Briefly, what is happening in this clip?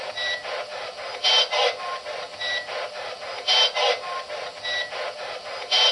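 Ghost-hunting spirit box sweeping through radio static: hiss chopped into quick, even clicks with short beeps.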